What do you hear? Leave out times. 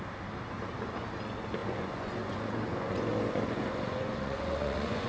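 Street traffic heard from high above.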